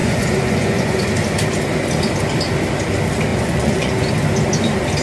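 Masala-coated fish pieces frying in hot oil in a kadai: a steady sizzle with small scattered pops.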